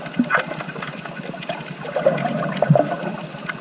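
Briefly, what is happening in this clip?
Underwater sound of water moving around the camera, a steady rushing, sloshing noise.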